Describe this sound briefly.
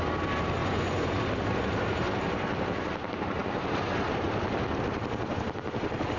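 Two CH-47 Chinook tandem-rotor helicopters flying low, giving a steady heavy rotor and turbine noise.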